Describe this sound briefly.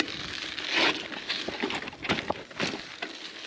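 Gravel bike riding over rocky trail: tyres crunching on grit and rock, with many sharp knocks and rattles from the bike over the bumps.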